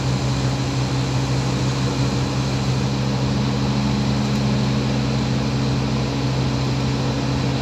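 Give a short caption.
Scania OmniCity single-deck bus's diesel engine running steadily, a constant low drone with a few steady tones, heard from inside the passenger saloon.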